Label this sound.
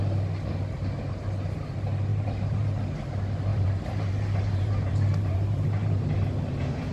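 boat engine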